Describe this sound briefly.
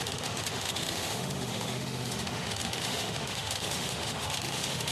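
Supercharged V8 drag-car engine held at high revs during a burnout, the rear tyres spinning and smoking.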